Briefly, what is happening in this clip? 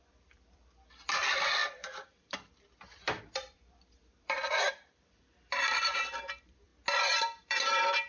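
A metal spoon scraping a skillet in a run of about ten short strokes, scooping out the last of a ground beef mixture.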